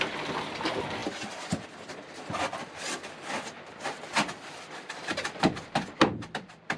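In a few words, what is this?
knife cutting foam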